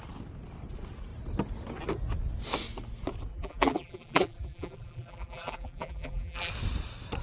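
Scattered sharp clicks and knocks of gear being handled in a plastic kayak, including a clear plastic tackle box picked up and opened, with a brief rustle about six and a half seconds in, over a steady low wind rumble on the microphone.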